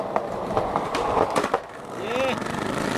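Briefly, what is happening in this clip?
Skateboard wheels rolling on concrete, with repeated sharp clicks as they cross joints and cracks in the pavement.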